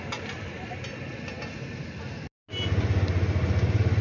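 Flat metal spatulas clinking and scraping on a large iron tawa griddle, a few sharp clinks in the first half. About two and a half seconds in the sound cuts out briefly and comes back louder with a steady low engine-like hum.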